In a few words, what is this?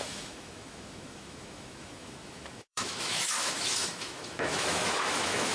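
plastic bag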